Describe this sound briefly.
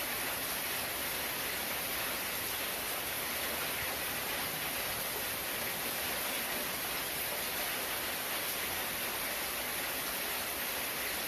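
Steady rain falling on a corrugated zinc roof, an even, unbroken hiss of drops.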